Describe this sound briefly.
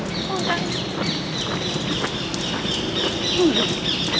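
Songbirds singing in woodland: quick runs of high chirping notes.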